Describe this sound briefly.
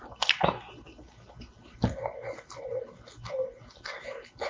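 Close-miked chewing and mouth sounds of someone eating rice and soft braised kimchi, with sharp clicks of a wooden spoon and chopsticks against wooden bowls.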